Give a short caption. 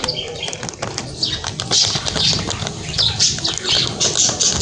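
Small birds chirping over and over in the background, with light crinkling and clicks from a paper spice sachet being torn open and shaken out over a pot.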